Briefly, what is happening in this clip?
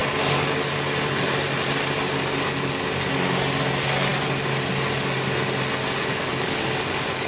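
Pressure washer running steadily, its motor and pump humming under the loud hiss of the high-pressure water jet blasting moss and dirt off brick and concrete.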